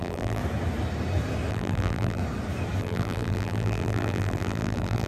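Double-stack intermodal freight train rolling past at speed close by: a steady deep rumble of well-car wheels on the rails.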